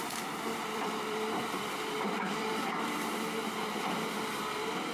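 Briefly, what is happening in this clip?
Caterpillar 320 hydraulic excavator running steadily while digging into a brushy dirt bank, with irregular sharp knocks and cracks as the bucket works through soil and branches.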